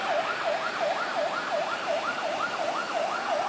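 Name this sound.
siren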